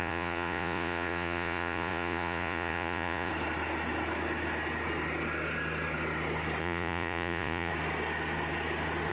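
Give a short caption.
Borewell drilling rig running loud and steady.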